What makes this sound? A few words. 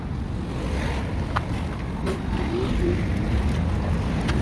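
wind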